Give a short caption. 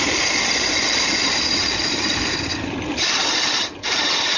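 A gouge cutting the spinning wooden workpiece on a wood lathe: a dense rasping hiss of shavings being peeled off, broken by many brief pauses as the tool is lifted off the wood, with the lathe still running underneath.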